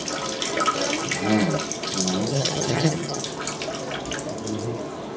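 Urine stream splashing into the water of a toilet bowl, a steady hissing patter that dies away near the end.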